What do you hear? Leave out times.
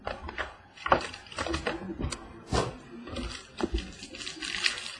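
Plastic shrink-wrap being torn and crinkled off a trading-card box, with scattered clicks and light knocks as the box is handled on the table.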